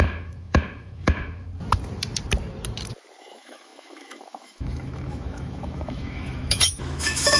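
Steel lid-lifting keys clinking and knocking against a concrete access-pit cover: a string of sharp metallic taps about half a second apart, then after a short quiet break a brief scraping rasp near the end.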